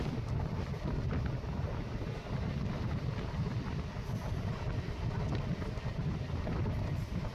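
Wind buffeting a microphone held out of the window of a moving passenger train, over the steady rumble of the coaches running on the track.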